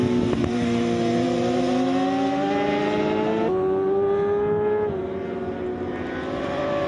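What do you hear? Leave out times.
Racing sportbike engines at high revs, pitch climbing as they accelerate and dropping as they shut off for the corners, over and over. The pitch jumps abruptly several times as the sound passes from one bike to another.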